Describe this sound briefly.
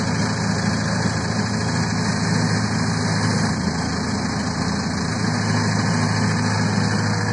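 Diesel engine of a small Caterpillar excavator running while the machine digs.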